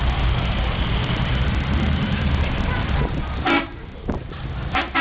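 Cars driving slowly past with a steady engine rumble, then a car horn gives three short toots in the second half.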